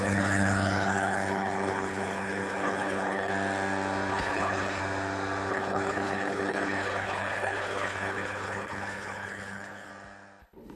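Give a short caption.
A Ryobi 40V battery string trimmer whirs as it cuts grass.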